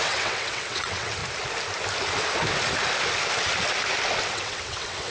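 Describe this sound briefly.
Small waves lapping gently on a sandy shore.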